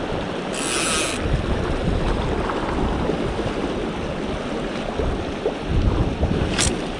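Shallow river water rushing over a rocky riffle, with gusts of wind on the microphone. Two brief high hisses cut through, about half a second in and near the end, from the fly line moving through the air and guides during the cast.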